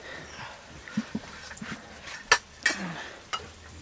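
Metal serving spoon scooping cooked rice out of a clay pot and onto steel plates, with a few sharp clinks of metal on metal, the loudest about two and a half seconds in.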